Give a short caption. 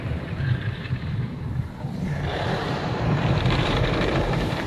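Automatic car wash heard from inside the car's cabin: water spray and wash equipment rushing and drumming over the windshield and body.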